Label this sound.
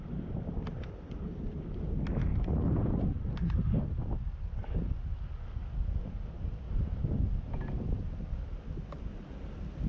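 wind noise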